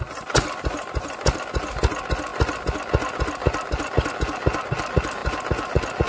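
Single-cylinder stationary engine running just after being hand-started on its flywheel, with a slow, even beat of about three firing strokes a second that picks up to nearly four a second.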